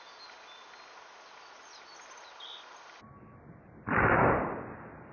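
Flatband slingshot fired once with a 7mm steel ball, about four seconds in: a sudden loud snap that fades away as a whoosh over about a second.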